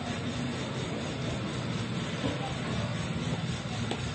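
Wooden rolling pin rolling out a flour-dusted spinach paratha on a wooden board: a soft, steady rubbing that cuts out abruptly near the end.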